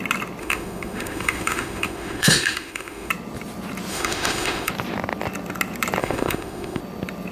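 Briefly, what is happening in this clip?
Multi-cylinder Stirling engine model running on its ring of burner flames.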